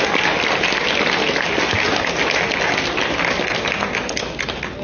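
Audience applauding, the clapping slowly dying down near the end.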